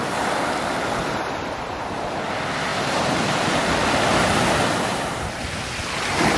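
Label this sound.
ocean waves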